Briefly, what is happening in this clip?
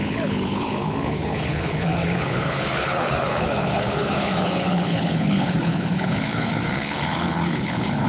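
Motocross dirt bike engines revving up and down as the bikes race through turns on a dirt track.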